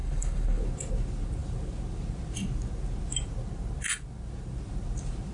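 Scattered soft clicks and taps from hands handling a small ceramic bowl, about six in all, with one sharper click a little past three and a half seconds in.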